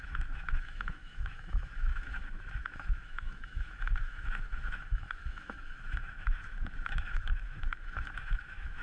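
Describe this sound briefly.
Mountain bike ridden fast down a rough trail: a steady high buzz over a constant rumble with many small knocks and rattles from the bike over the ground, and wind on the microphone.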